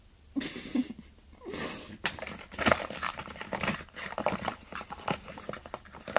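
Two short breathy huffs from a person, then a quick, irregular run of clicks and rustles as makeup containers and packaging are fumbled with by hand.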